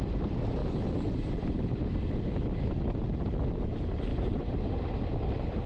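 Indian Railways passenger train moving, a steady rumble of wheels on rails with wind rush, heard from an open coach door.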